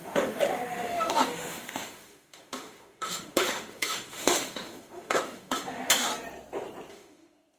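Metal spatula scraping and clanking against a metal wok while stirring food, in irregular strokes about one or two a second, over a faint sizzle; it stops near the end.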